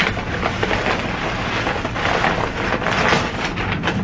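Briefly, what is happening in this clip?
Paper wrapping being pulled off and unfolded from a flower bouquet, rustling and crinkling in uneven surges.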